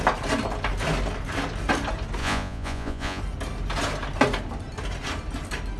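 Burning charcoal being raked and spread with a metal tool inside a steel half-drum grill: irregular scraping, clinking and knocking of coals against the metal.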